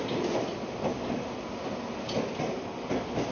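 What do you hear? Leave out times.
A 485-series electric train running at speed, heard inside the carriage: a steady rumble of steel wheels on the rails with irregular clicks over rail joints.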